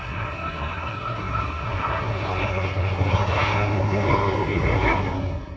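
EA-18G Growler's twin jet engines at takeoff thrust as it rolls down the runway past the listener: a steady jet noise with whining tones that slowly fall in pitch. It grows louder to a peak about three and a half seconds in, then fades out near the end.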